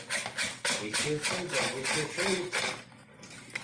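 A person laughing in a run of quick, even bursts that stops about three seconds in.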